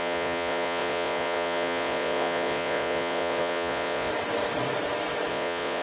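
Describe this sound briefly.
CNC lathe running and machining a metal velocity stack: a steady mechanical hum with the hiss of cutting.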